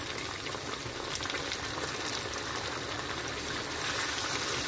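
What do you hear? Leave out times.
Tomato-and-pepper sauce sizzling steadily as it fries in a pan and is stirred.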